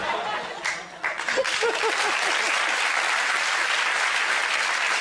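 Studio audience applauding, the clapping swelling about a second in and then holding steady.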